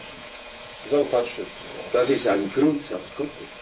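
A man's voice speaking a few words in two short bursts, with pauses of low steady background noise between them.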